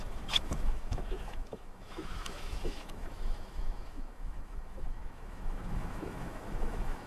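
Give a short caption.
Wind buffeting the microphone as a steady, gusting rumble, with scattered sharp clicks and knocks from a landed largemouth bass being handled and unhooked on the boat deck.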